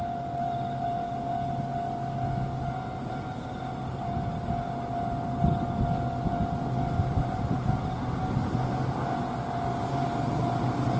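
Low rumble of a Kintetsu limited express train approaching from a distance, growing slightly louder from about halfway in. A steady high-pitched tone sounds over it.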